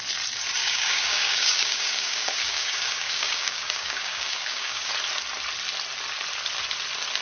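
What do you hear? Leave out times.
Whole snapper deep-frying in hot vegetable oil: a steady sizzle with scattered crackling pops.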